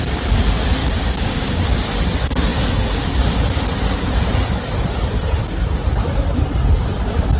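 Steady rush of floodwater pouring out below a dam into the river, with wind buffeting the microphone.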